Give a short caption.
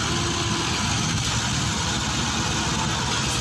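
Several Ford and Massey Ferguson tractors' diesel engines running hard together under load, pulling a stuck, heavily loaded trolley out of soft ground. A dense, steady engine rumble.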